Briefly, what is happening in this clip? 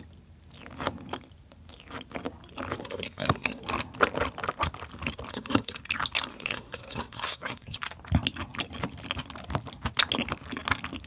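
Close-miked chewing and wet mouth sounds of someone eating raw tuna sashimi, with irregular small clicks and smacks.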